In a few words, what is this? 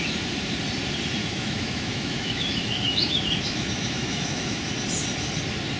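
bird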